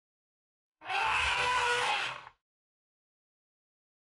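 An elephant trumpets once, about a second in: a loud call of about a second and a half that rises and then falls in pitch, over a low rumble.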